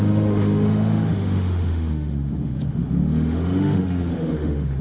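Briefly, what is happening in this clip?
Off-road 4x4's engine heard from inside the cab, pulling under load at low speed, its revs rising and falling repeatedly as the driver works the throttle.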